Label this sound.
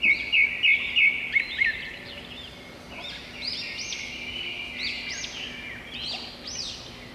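bird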